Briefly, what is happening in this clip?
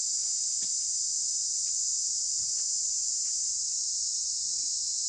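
Steady, high-pitched drone of an insect chorus, unbroken throughout, with a few faint brief sounds beneath it.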